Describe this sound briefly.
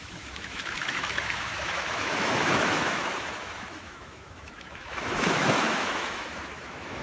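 Small waves washing in over a stony shore.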